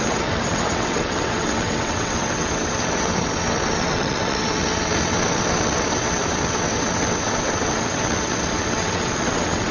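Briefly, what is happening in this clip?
Steady high whine of an EasyStar 2 RC plane's electric motor and pusher propeller over a rush of wind, heard from the on-board camera.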